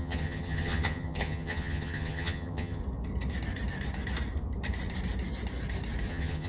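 Pampered Chef vegetable peeler scraping along a raw carrot in quick repeated strokes, about two a second, shaving off strips of peel. The blade cuts in both directions.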